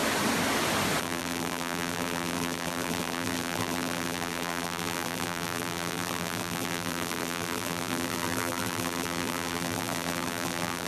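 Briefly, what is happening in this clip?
Automatic rollover car wash running: red rotating brushes scrubbing a small car under steady water spray, a loud, dense rushing noise.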